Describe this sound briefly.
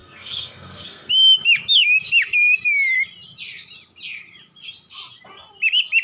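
Oriental magpie-robin singing.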